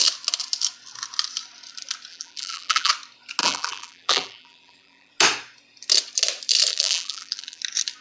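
Two eggs cracked open and broken apart over a glass mixing bowl: a few sharp knocks of shell, the loudest about five and a half seconds in, with small crackling of shell between them.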